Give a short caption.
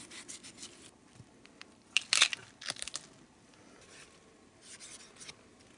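Knife cutting and hide tearing on the legs of a freshly gutted red deer hind, with scattered crackles and rustling of ferns and leaf litter.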